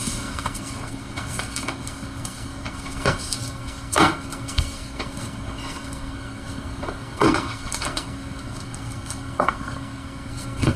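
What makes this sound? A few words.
card pack wrapper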